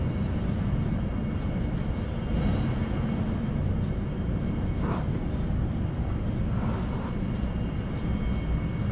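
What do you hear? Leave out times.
Indoor store ambience: a steady low rumble of air-handling noise with faint steady high tones.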